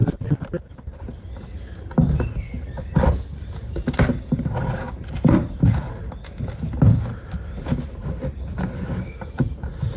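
The plastic battery case of a Ninebot G30 Max scooter being pried open by hand: about five sharp clicks and snaps as the lid works loose, the loudest a little past halfway, with faint scraping and handling knocks between.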